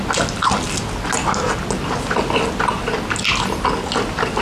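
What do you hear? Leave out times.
Close-miked eating: wet chewing, lip smacking and biting into a piece of tripe and rice eaten by hand.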